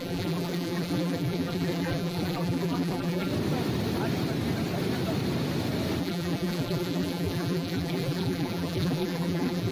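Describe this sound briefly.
Steady, loud roar of a swollen mountain river in flood, its muddy torrent rushing and churning past the bank.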